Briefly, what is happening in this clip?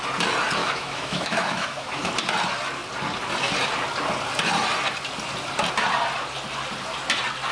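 Large steel pot of water at a rolling boil with dried noodles cooking, bubbling and frothing as they are stirred with metal tongs, with sharp clicks now and then.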